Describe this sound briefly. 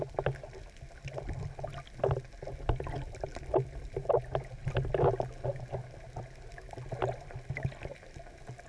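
Water sloshing and gurgling around an underwater camera as a snorkeler swims, with irregular knocks and splashes.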